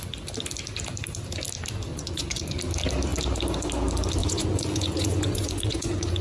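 Thick kadhi curry in a clay pot crackling and bubbling: many small irregular pops over a low rumble that grows louder about two and a half seconds in.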